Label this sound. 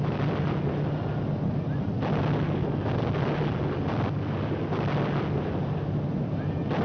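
gunfire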